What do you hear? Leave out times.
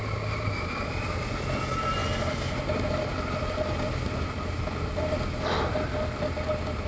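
Motorcycle engine under way, heard from the rider's camera with wind and road noise.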